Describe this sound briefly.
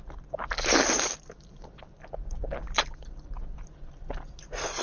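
Close-miked eating.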